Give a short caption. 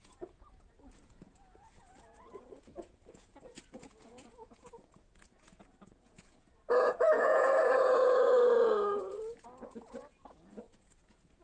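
Chickens clucking softly with scattered small clicks.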